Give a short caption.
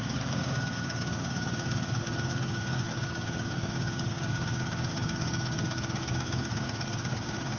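Laverda combine harvester running steadily as it cuts standing wheat, its engine drone with a slightly wavering pitch over broad mechanical noise from the header.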